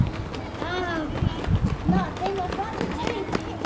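Voices, with a single high call that rises and falls about a second in, over irregular low thumps of footsteps on paving as the person filming walks.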